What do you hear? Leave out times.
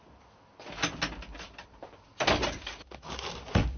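Cardboard box and plastic packaging handled by hand.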